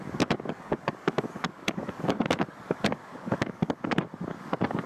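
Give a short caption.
Wind rushing over the microphone of a moving car, with road noise, full of rapid crackling pops.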